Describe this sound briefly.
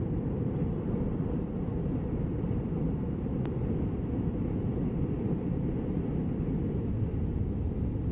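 Jet airliner cabin noise during descent: a steady, even low rumble of engine and airflow noise.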